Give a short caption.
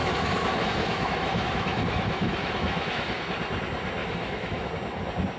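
Bogie oil tank wagons of a freight train rolling away along the track, the wheel-on-rail noise fading steadily as the tail of the train recedes.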